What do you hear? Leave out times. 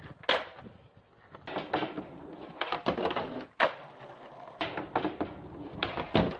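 Skateboard rolling on rough concrete, with repeated sharp cracks and clacks of the board popping, hitting and landing, and its trucks grinding on a wooden pallet ledge.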